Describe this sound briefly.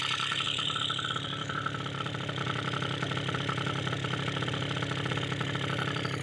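Tuned MBK Booster scooter's 70cc Minarelli two-stroke engine running with the rear wheel spinning free on a paddock stand, at fairly steady revs.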